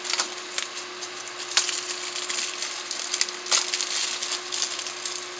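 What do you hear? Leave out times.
Cellophane shrink wrap crinkling and crackling in irregular bursts as it is peeled off a Blu-ray case.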